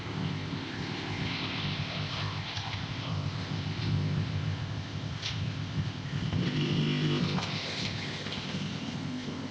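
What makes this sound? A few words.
vehicle engine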